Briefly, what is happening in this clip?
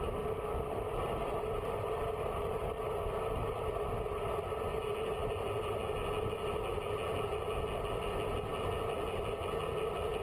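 Steady rush of wind buffeting a bike-mounted camera's microphone at riding speed, mixed with tyre and road noise.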